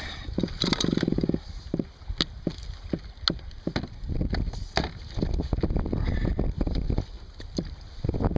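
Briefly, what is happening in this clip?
Clicks and knocks of rope, rod and reel being handled aboard a fishing kayak, over a heavy low rumble.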